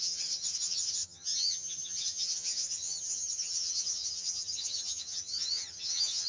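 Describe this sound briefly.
Continuous, busy high-pitched chattering and trilling of sogok ontong sunbirds mixed with kemade flowerpecker calls, a looped lure recording used to draw in wild birds.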